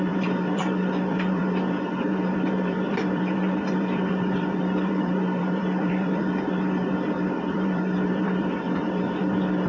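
A steady mechanical hum, with a few light clicks of a metal fork against a plate.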